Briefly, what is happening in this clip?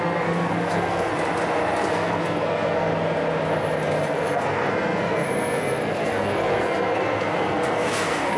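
Scania L94UB bus's diesel engine and ZF automatic gearbox running under way, heard from inside the passenger saloon with the usual engine thrash.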